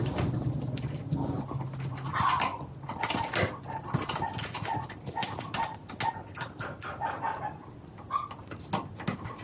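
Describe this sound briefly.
Small screws being driven with a screwdriver into a restored bench vise's end cap and jaw plate: scattered light metal clicks and scrapes as the screwdriver tip and screws turn and the parts are handled, with a low hum at times.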